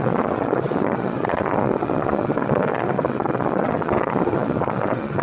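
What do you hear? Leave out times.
Wind buffeting the microphone in irregular gusts aboard a moving motorboat, over the boat engine's steady hum.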